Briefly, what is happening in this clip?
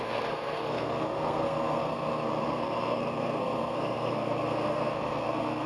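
Petrol engine of an agria 7500 wood chipper running steadily at working speed. Its note dips and recovers a few times, as the engine takes load while chipping.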